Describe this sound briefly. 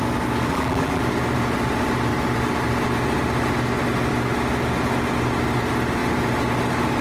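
Steady, loud din of a ship's engine room: diesel machinery running without change, with a constant humming tone under it.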